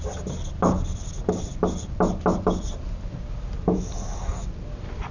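Marker writing on a whiteboard: faint, short, separate strokes and taps, with a brief high squeak just before four and a half seconds in.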